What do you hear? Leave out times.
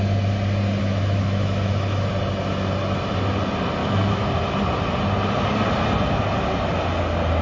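Diesel engine of a 1979 International Transtar 4200 dump truck running steadily as the truck is driven around.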